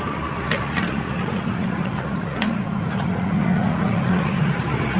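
Steady low hum and background noise, with a few faint clicks as an audio cable is handled and plugged into a mixer rig.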